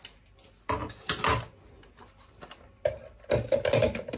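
Hard plastic clicks and knocks from a hand-pull food chopper being loaded and handled, with a louder clatter about a second in and a run of knocks near the end.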